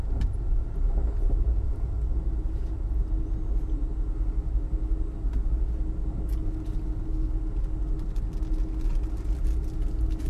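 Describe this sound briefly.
Steady low rumble of an Amtrak passenger train car rolling along the rails, heard from inside the car.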